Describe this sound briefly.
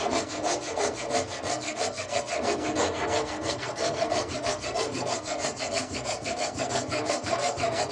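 Flat file rasping rapidly back and forth over a cleaver's wooden handle scales, shaping the wood. The strokes are continuous.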